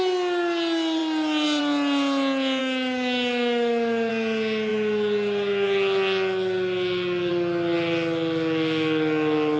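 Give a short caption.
ACA Banshee 115 electromechanical outdoor warning siren sounding the attack signal.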